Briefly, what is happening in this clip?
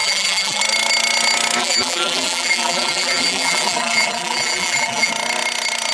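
Gas-engine T-post driver from Extreme Power running and rapidly hammering a 6-foot steel T-post into hard ground, with a steady high whine over the engine.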